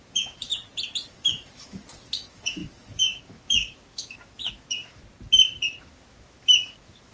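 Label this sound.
squeaky toy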